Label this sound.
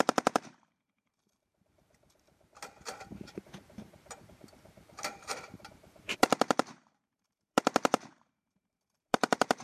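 machine gun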